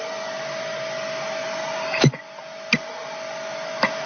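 Two sharp computer mouse clicks, a little over two seconds in and again under a second later, over a steady hiss with a faint steady hum.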